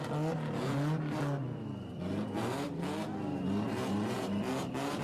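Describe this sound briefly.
Straight-piped exhausts of lowered classic Japanese cars, revved again and again as they roll past, the pitch swinging up and down with each blip of the throttle.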